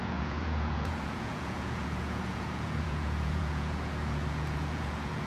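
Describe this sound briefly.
Road traffic crossing a railway level crossing: a steady low engine rumble with tyre and road noise.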